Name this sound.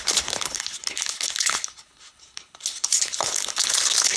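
plastic wrapper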